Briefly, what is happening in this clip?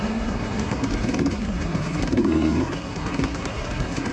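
Motorcycle engine running while riding, its note rising and falling with steady rushing noise underneath.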